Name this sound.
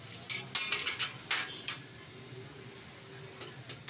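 knife on griddle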